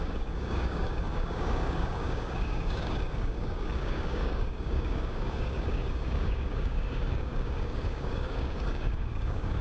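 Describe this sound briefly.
Chinese-made motorcycle riding along a city street: engine running under way, heard as a steady rumble mixed with wind on the microphone.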